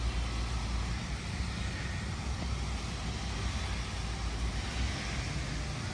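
Steady low rumble of a bus's engine and tyres, heard from inside the moving bus, with the surrounding road traffic around it.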